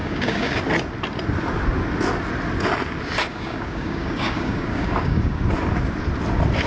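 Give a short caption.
Irregular scraping and sharp knocking of hard material on hard ground, typical of kerbstones and tools being shifted while laying a driveway edge.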